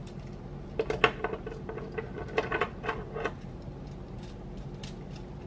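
Hard plastic LEGO Technic pieces clicking and clattering together as they are handled, a quick run of clicks from about a half to three seconds in, then a couple of single clicks near the end.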